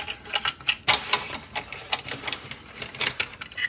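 Plastic parts of a transforming robot toy's trailer clicking and scraping against each other as hands tab two halves together, with a sharper click about a second in followed by a brief rasping rub.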